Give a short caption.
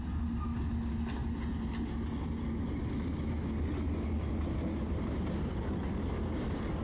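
GE B23-7 diesel locomotive with its 12-cylinder engine running as it approaches and passes close by. A deep engine rumble leads.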